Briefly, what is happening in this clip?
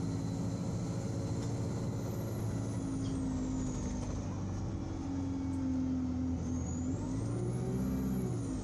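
Engine of a 2012 Alexander Dennis Enviro200 single-deck bus running under way.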